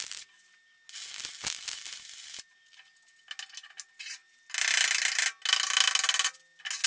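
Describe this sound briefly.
Stick arc welding with a homemade welder built from a refrigerator compressor's motor windings.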